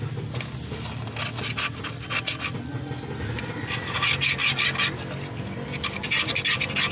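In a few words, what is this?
scraping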